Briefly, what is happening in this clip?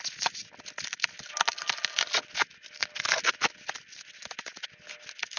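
Plastic stretch wrap being sliced with a box cutter and ripped off a wooden speaker cabinet.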